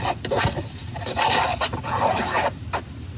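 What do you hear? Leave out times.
Wooden stick stirring a thick mix of glue and shaving cream in a plastic tub, scraping and rubbing against the tub's bottom and sides in quick, irregular strokes with a few short pauses.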